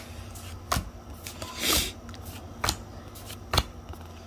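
Pokémon trading cards being flipped one by one through a hand-held stack, each card giving a short crisp snap about once a second, with a softer swish of card sliding over card about one and a half seconds in.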